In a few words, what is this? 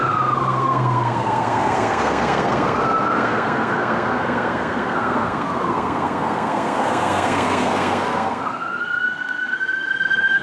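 fire engine siren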